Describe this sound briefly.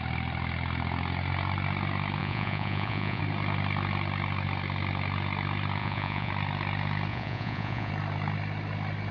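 Massey Ferguson 246 Dynatrack tractor's three-cylinder diesel engine running steadily under load while driving a rotary tiller through wet paddy mud.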